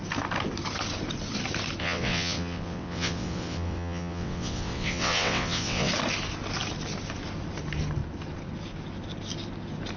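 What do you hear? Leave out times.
Paper rustling and crinkling in irregular bursts as sheets are handled, folded and creased by hand, with a few light clicks.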